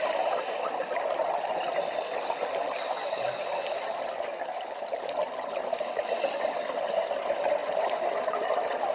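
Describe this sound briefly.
Underwater ambience picked up by a dive camera: a steady rushing water noise.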